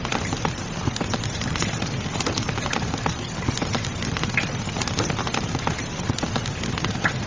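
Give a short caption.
Steady soft rain mixed with a fireplace fire crackling, with many small pops and ticks throughout.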